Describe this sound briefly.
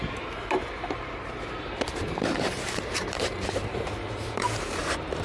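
Scattered light clicks and knocks as an H7 halogen bulb and its plastic wiring connector are handled and pushed into a headlight housing by hand, over a low steady hum.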